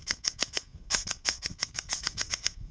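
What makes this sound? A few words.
airsoft rifle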